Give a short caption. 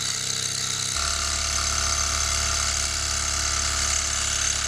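Small alpha Stirling engine model running, a steady fast mechanical rattle with a low hum from its pistons and flywheel.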